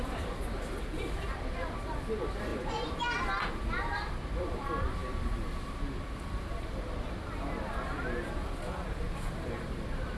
Taipei, Taiwan - Standing on the roadside
Standing on the roadside, Sony PCM D50 + Soundman OKM II